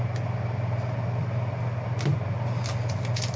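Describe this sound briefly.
A foil trading card pack wrapper crinkling and crackling as it is handled and torn open.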